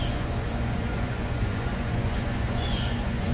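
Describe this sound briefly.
Steady high-pitched chorus of insects such as crickets, with a low hum underneath and two faint short chirps.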